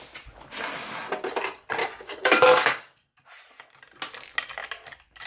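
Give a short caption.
Makeup products clicking and clattering against a clear acrylic drawer organizer as they are taken out of a makeup bag and put away.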